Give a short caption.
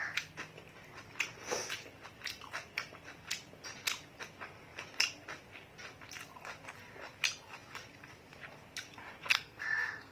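Close-miked eating sounds: chewing and wet lip smacks and mouth clicks as a handful of rice and mutton curry is eaten with the fingers, a steady run of small sharp clicks.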